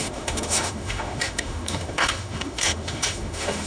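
A small metal hand tool working the metal bracket of an IKEA VIKARE guard rail as its fitting is tightened, giving about eight light, irregular clicks and ticks.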